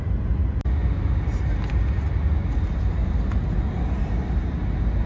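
Cabin noise of a Tohoku Shinkansen Hayabusa train running, heard from a passenger seat: a steady low rumble, with a brief drop-out about half a second in.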